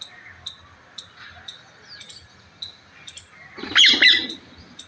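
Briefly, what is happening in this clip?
Rose-ringed parakeets feeding: soft, scattered chirps over a steady patter of small clicks from beaks pecking at food on concrete.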